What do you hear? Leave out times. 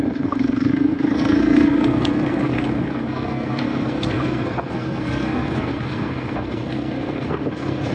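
KTM 500 EXC-F single-cylinder four-stroke engine pulling steadily on a climb.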